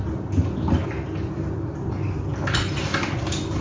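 Light clinks and rustles of handling the catch at a kitchen sink, a few short sharp sounds scattered through, over a low steady hum.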